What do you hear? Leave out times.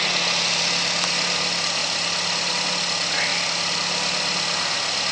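2013 Nissan X-Trail's 2.0-litre four-cylinder petrol engine idling steadily.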